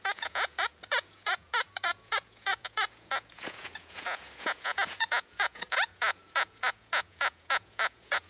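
XP Deus metal detector giving rapid repeated short chirping signal tones, several a second, as its coil sweeps back and forth over a target, mixed with the coil brushing dry leaves. It is a target signal that the detectorist reads as non-ferrous metal, though the display shows no ID number.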